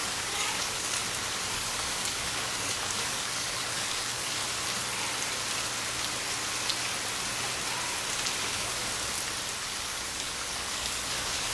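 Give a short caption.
Steady rain falling on a wet street, an even hiss broken by three brief louder hits.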